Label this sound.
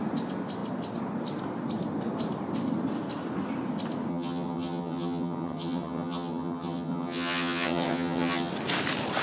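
bird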